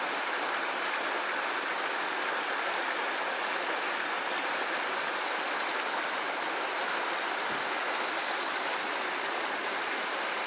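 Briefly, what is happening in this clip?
Shallow rocky stream rushing over stones in small rapids, a steady, unbroken sound of running water.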